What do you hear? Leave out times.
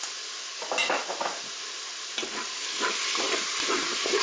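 Chicken pieces sizzling in hot oil in a Cookeo multicooker's bowl on its browning setting.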